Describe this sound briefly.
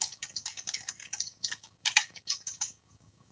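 Rapid, faint typing on a computer keyboard.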